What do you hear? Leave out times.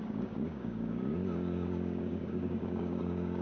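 Yamaha YZF-R1's inline-four engine heard onboard, running at low revs.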